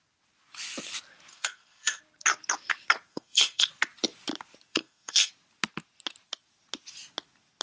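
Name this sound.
keyboard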